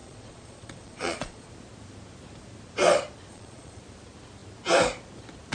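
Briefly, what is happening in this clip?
Dog coughing with kennel cough.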